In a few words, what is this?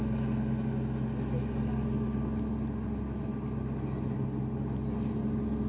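engine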